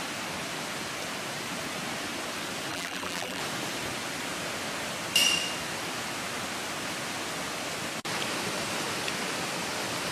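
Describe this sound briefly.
Shrimp sizzling on a wire grill net over charcoal: a steady, even hiss.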